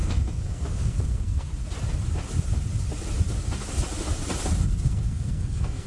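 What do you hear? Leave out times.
BR Mk1 coach running at speed, its wheels clicking over rail joints over a steady rumble and rush of running noise, with wind buffeting the microphone held out of an open window.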